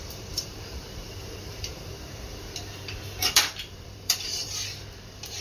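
Whole spices sizzling faintly in hot mustard oil in an aluminium kadai, with scattered sharp clicks of metal or popping spices, the loudest a close pair about three and a half seconds in.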